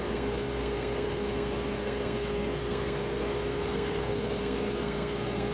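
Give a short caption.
Steady machine hum: an unchanging mid-pitched tone over even hiss, with no change in speed or load.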